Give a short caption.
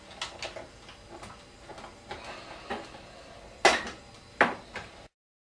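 Clicks and knocks of an airsoft M249's stock and parts being handled and worked.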